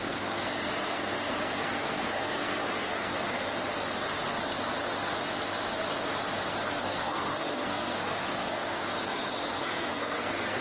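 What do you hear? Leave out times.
Steady, unchanging rushing noise of running aquarium equipment such as water pumps and aeration.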